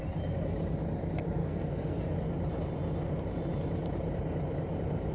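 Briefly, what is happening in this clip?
Cabin sound of a MAN NG313 articulated diesel city bus.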